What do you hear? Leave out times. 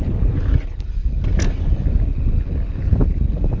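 Wind buffeting the camera microphone on a fast mountain bike descent, with the tyres rolling over a dirt trail and the bike rattling over bumps. Several sharp knocks stand out, from the bike hitting roots or bumps.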